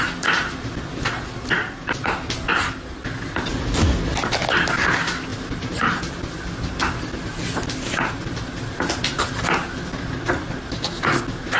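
Kitchen knife slicing red chillies and then a pepper on a wooden cutting board: irregular knocks of the blade meeting the board, roughly one a second.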